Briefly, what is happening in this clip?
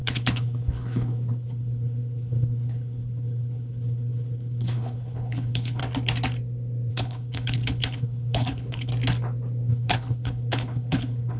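Typing on a computer keyboard: irregular runs of key clicks, over a steady low hum.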